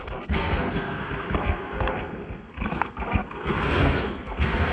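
Wind buffeting the microphone: an irregular low rumble with rustling noise that rises and falls.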